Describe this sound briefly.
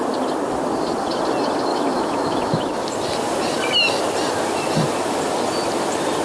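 Open-country ambience.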